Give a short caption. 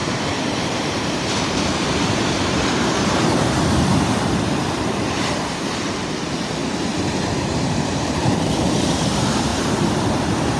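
Small Gulf of Mexico waves breaking and washing up a sandy beach, with wind on the microphone.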